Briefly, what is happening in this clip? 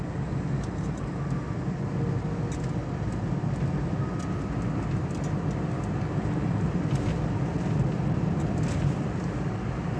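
Steady low rumble of a car driving along a highway, heard from inside the cabin: engine and tyre road noise, with a few faint clicks.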